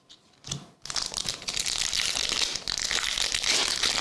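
Foil trading-card pack wrapper being torn open and crinkled by hand, a dense crackling that starts about a second in.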